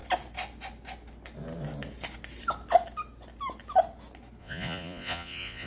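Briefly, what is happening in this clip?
Boston Terrier whining and whimpering in short bursts between low grunts and clicks.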